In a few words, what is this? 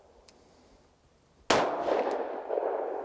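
revolver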